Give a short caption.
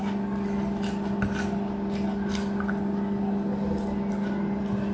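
Close-up wet chewing and mouth sounds of a person eating rice mixed with curry by hand, with faint squishing and clicks as the food is mixed and eaten.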